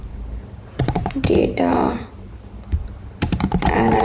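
Typing on a computer keyboard: two short runs of key clicks, about a second in and again near the end.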